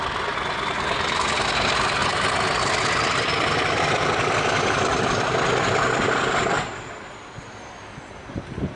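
Class 50 diesel locomotive's English Electric 16-cylinder engine working hard, its thrash building steadily with a high whine rising in pitch over it. The sound drops off abruptly about seven seconds in.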